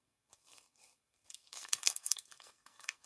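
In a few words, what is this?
candy wrapper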